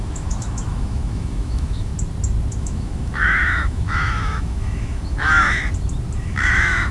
Green Ln, Malton, UK - A gathering of rooks and crows ...
A gathering of rooks and crows ... open lavalier mics clipped to sandwich box ... on the edge of a ploughed field ...
16 October, 07:30